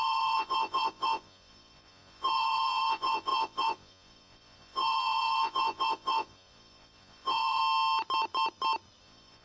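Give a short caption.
Computer BIOS beeps in a PC-speaker style.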